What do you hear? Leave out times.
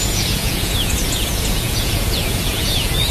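Songbirds singing in a dawn chorus: many short, high chirps and trills scattered throughout, over a steady low background noise.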